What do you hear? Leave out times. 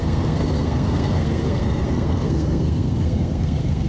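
Small engine on a sugarcane juice machine running steadily, turning the crushing rollers as cane stalks are fed through.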